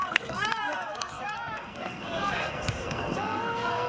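Soccer players and people along the sideline shouting and calling out during play, several voices overlapping.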